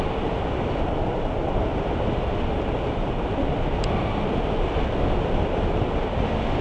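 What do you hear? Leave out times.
Wind rushing over an action camera's microphone on a tandem paraglider in flight.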